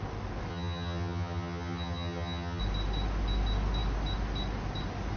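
Gevi burr coffee grinder's touch control panel giving a short high beep with each tap of the Time button as the grind timer is stepped up one second per tap. One longer beep about half a second in, then a quick string of short beeps, about three a second, from about one and a half seconds in.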